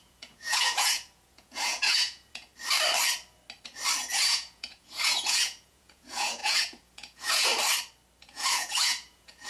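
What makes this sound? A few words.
file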